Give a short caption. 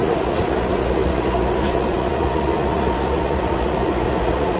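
R68A subway train running at speed through a tunnel, heard from inside the rear car: steady wheel-on-rail noise.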